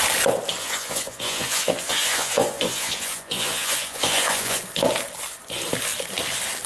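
Hands kneading moist, crumbly corn masa in a plastic bowl: irregular squishing and crumbling strokes, with a few sharp taps along the way.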